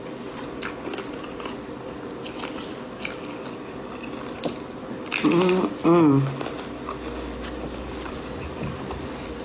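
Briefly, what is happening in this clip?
Hard-shell corn taco being bitten and chewed close to the microphone: scattered crisp crunches of the shell.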